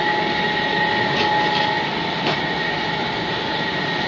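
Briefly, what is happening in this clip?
Spindleless veneer peeling lathe running: a steady electric-motor whine over mechanical clatter.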